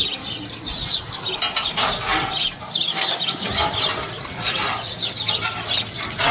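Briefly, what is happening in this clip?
Goats bleating now and then among scattered knocks and clatter.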